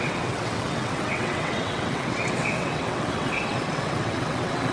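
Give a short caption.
Dense motorbike and car traffic crossing an intersection: a steady wash of small engines and tyre noise.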